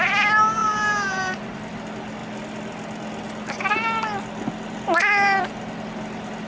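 Maine Coon cat calling three times in meow-like cries, which the owner calls chattering: a long call at the start, a shorter one about four seconds in, and the loudest just after five seconds.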